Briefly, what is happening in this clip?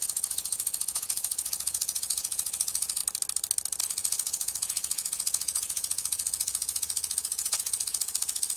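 Brass live-steam horizontal stationary engine running fast: a rapid, steady ticking clatter from its cylinder and motion.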